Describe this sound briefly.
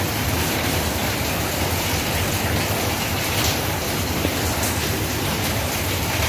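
Steady rain falling on hard ground: an even hiss with a few sharper ticks scattered through it.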